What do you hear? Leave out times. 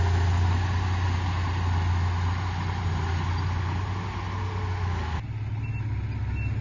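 Komatsu D31P crawler bulldozer's diesel engine working steadily under load, a strong low hum with heavy mechanical noise over it, its note shifting a few times.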